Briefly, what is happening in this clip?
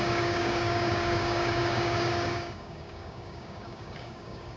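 Hayward pool heater running with a steady hum and a droning tone.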